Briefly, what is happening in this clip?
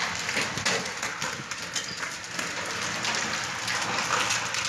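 Heavy rain pelting a paved courtyard: a dense, steady patter of many sharp hits.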